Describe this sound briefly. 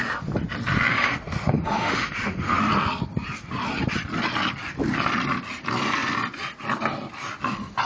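Staffordshire Bull Terrier growling in play while worrying a tyre, with many short knocks and scrapes mixed in.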